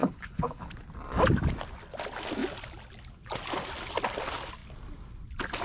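A hooked fish thrashing and splashing at the surface right beside a boat in several bursts, the loudest about one and a half seconds in and a longer one in the second half, with wind on the microphone.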